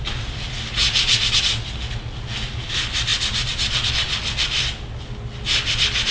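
A shop towel rubbed briskly over the housing and neck of a Snap-on 14.4 V electric ratchet, wiping it clean. There are three spells of quick rubbing strokes: about a second in, from about three to five seconds, and again near the end.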